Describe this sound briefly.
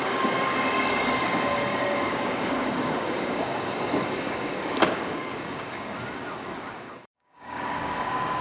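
GWR Intercity Express Train running along the platform.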